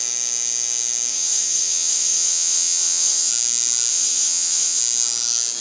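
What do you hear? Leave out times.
Electric tattoo machine buzzing steadily as its needle draws fine dark lines into freshly tattooed skin.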